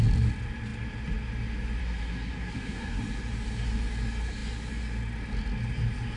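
Sportfishing boat's inboard engines running with a steady low rumble, heard from the open cockpit. There is one brief loud thump right at the start.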